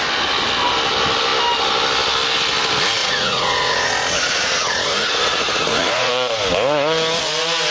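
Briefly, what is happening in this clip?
Two-stroke Suzuki RM dirt bike engines revving hard, the pitch surging up and down quickly as the rear wheel spins and throws dirt.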